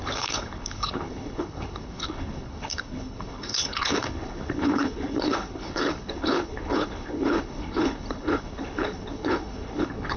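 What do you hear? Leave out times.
A person chewing and crunching food close to the microphone.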